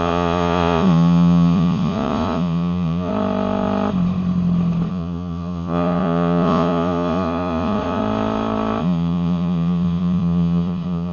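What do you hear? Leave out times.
Dirt bike engine heard on board while riding, its pitch rising and falling with throttle and gear changes.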